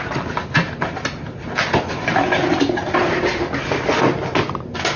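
Cardboard pizza boxes being handled and set down on a table: a run of short knocks, taps and scrapes of cardboard.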